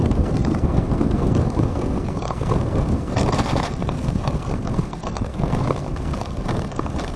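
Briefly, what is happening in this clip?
Wind rushing over a bike-mounted camera's microphone on a moving bicycle, with small knocks and rattles from the bike over the road.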